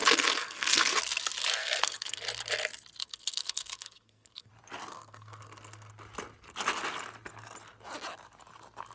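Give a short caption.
Small craft toppings (sequins, glitter paper pieces and plastic pearl beads) rattling and pattering as they are shaken out of plastic cases onto slime, with clicks and taps of the cases being handled.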